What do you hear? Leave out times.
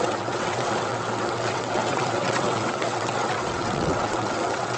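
Drum-style chicken plucker running: its spinning floor tumbles scalded chickens against rubber plucking fingers under a steady spray of water, with a steady motor hum beneath the splashing.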